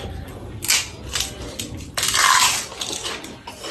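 A crisp fried prawn cracker crunching and crackling, with a sharp crack about a second in and the loudest, longest crunch just past halfway.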